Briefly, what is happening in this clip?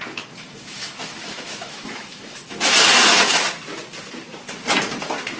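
Ice cubes clattering out of a motel ice machine's hopper into a plastic bucket in several rushes.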